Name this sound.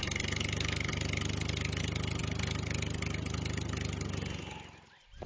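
tractor engine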